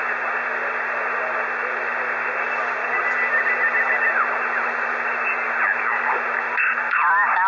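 Steady band-limited static hiss from a homebrew HF amateur receiver listening on single-sideband, with faint sliding tones drifting through as the tuning knob is turned. A station's voice comes in near the end.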